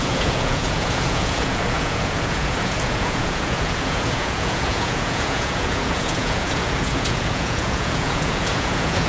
São João, Portugal - Rainstorm Lisbon
Rainstorm in Lisbon.
Sounds of Rain, thunders and airplanes.
ZoomH4n